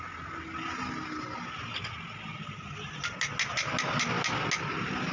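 A quick run of about nine sharp metallic clicks, roughly five a second, starting about three seconds in, as the end of a Toyota Kijang steering rack and its tie rod are worked by hand. Under it runs a steady engine-like hum with a thin steady whine.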